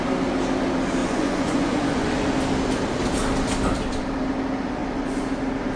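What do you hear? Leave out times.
Metro train running, heard from inside a passenger car.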